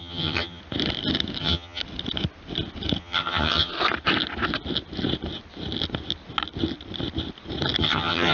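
Irregular rustling and scraping with sharp knocks as fur and harness rub against a camera worn on a dog's back, with a louder burst near the end.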